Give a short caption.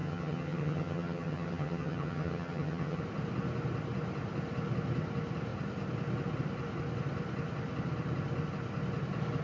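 Ford 5.4-litre V8 idling steadily on starved fuel, with fuel rail pressure down around 9 psi because of a faulty fuel pump driver module, running on the edge of stalling.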